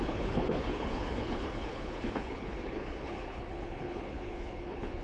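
Vectron-hauled passenger train rolling past, its wheels clicking over rail joints a few times near the start. The steady rumble eases slightly as the last coaches go by.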